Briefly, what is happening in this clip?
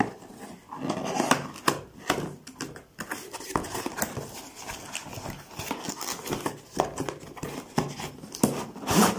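Plastic shrink wrap being torn and crinkled off a cardboard box, with irregular rustling and scraping of cardboard and plastic as the box is opened.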